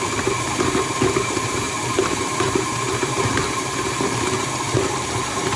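KitchenAid Artisan stand mixer's motor running steadily on medium speed, mixing a stiff-ish dough in its steel bowl, with light knocks now and then.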